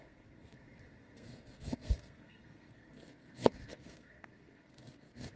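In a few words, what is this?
knocks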